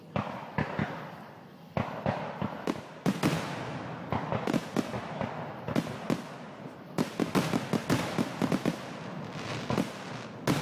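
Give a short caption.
Aerial fireworks display.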